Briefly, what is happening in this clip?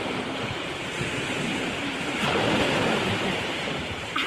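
Small waves breaking and washing up on a sandy beach.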